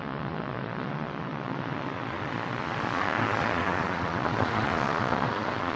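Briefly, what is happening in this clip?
Road traffic: cars driving past on a wide boulevard, engine hum and tyre noise swelling and fading as each one passes.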